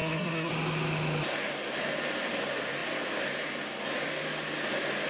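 Countertop blender running steadily, blending liquid cake batter. Its motor hum drops slightly in pitch about a second in, while the whirring grows brighter.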